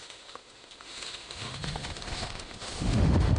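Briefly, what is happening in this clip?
Footsteps crunching on dry leaf litter and twigs, with scattered snaps.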